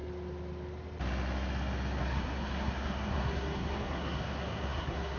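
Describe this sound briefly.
Diesel engines of a Daewoo wheeled excavator and a Massey Ferguson 260 tractor running steadily while soil is loaded into the tractor's trolley.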